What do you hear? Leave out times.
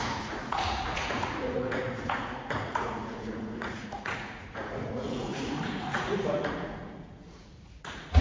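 Table tennis ball clicking back and forth between rubber bats and the table in quick rallies, with short breaks between points. The hits echo in a large hall.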